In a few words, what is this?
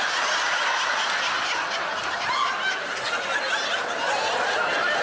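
audience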